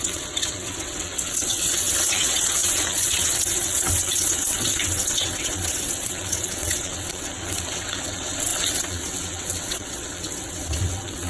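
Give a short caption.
Cornstarch-coated eggplant pieces deep-frying in hot oil in a wok.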